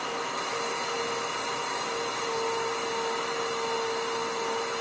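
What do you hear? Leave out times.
Princess House Vida Sana blender motor grinding coffee beans with cinnamon on its smoothie setting.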